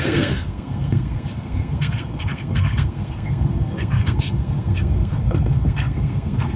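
Sharpie felt-tip marker writing on a sheet of paper, faint: one longer scratchy stroke right at the start, then a run of short strokes as letters are written.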